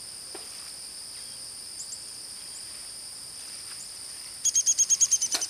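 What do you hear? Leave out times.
Steady high-pitched drone of insects in a summer field, two even pitches held throughout.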